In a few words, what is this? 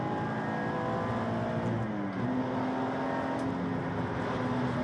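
race car engine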